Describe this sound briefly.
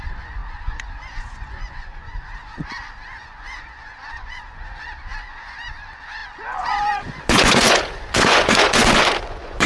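A huge flock of snow geese calling overhead, a dense, steady din of overlapping honks.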